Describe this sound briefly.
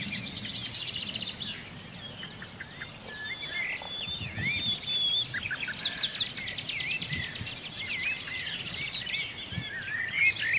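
A dense chorus of several songbirds chirping and trilling over a faint steady outdoor hiss, with no let-up.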